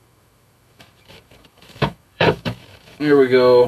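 A man drinking from a small carton: faint clicks, a sharp noise about two seconds in and a louder one just after, then a short vocal sound from him near the end.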